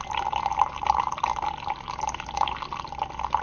A kitchen counter in Chestnut Mountain, Georgia, USA - Cuppa
Does popping a pod of coffee into a Keurig coffee maker count as "brewing" coffee?